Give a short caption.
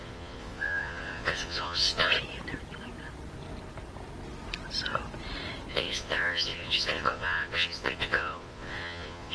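A woman whispering, in short phrases with pauses between them.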